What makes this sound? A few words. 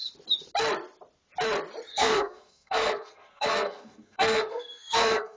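dog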